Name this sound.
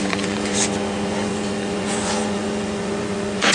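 control panel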